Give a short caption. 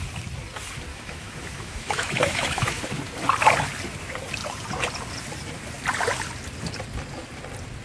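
Hands splashing in shallow water and pulling at wet grass, with several short splashes, over a low wind rumble on the microphone.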